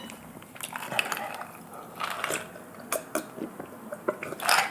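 A person's quiet chewing and mouth clicks while eating spicy black bean noodles, scattered and irregular, then a short louder gulp of water from a glass near the end.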